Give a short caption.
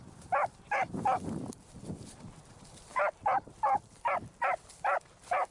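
A beagle baying on a rabbit's scent trail.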